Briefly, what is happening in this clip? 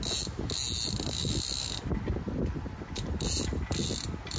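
Paper towel rustling and scraping against greasy metal as the inside of a truck's front wheel hub is wiped out. It comes in short scratchy strokes, with a few light knocks of metal in between.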